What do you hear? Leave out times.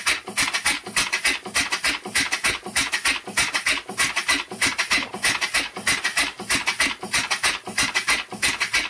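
Briggs & Stratton single-cylinder engine converted to a steam engine, running on compressed air: a steady, quick rhythm of hissing exhaust puffs, one with each stroke.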